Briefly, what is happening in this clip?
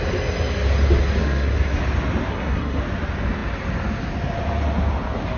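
Metra Electric electric multiple-unit commuter train running toward and under the overpass: a steady rumble of wheels on rail with a faint steady whine.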